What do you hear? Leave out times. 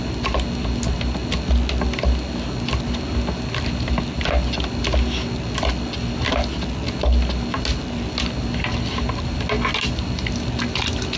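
Homemade glue-and-borax slime being squeezed and pulled apart by hand, giving irregular sticky clicks and crackles with soft low thuds. The slime is overactivated, stiff and tearing rather than stretching.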